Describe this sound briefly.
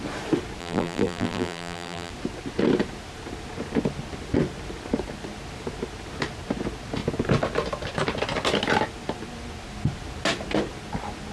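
Plastic VHS clamshell cases and a videocassette being handled: scattered clicks and knocks as cases are pulled from a row and opened and the tape is lifted out.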